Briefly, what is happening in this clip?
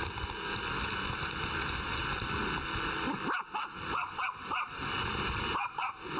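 Small white dog yipping and barking at a running vacuum cleaner, whose steady noise fills the background.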